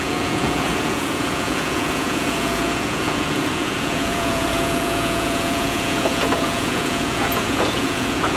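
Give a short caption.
Mahindra Earthmaster SX90 backhoe loader's diesel engine running under load as the backhoe arm digs and swings, with a steady high whine that breaks off and returns many times and a few clanks.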